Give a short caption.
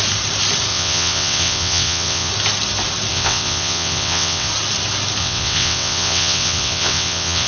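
Rice, chicken and peppers sizzling steadily in oil in an enamelled steel paella pan while a wooden spoon stirs and scrapes through them, with small clicks and an occasional sharper knock of the spoon on the pan. The rice is frying off before the stock is added.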